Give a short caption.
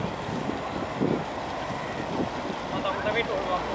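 Steady outdoor street noise of traffic and wind.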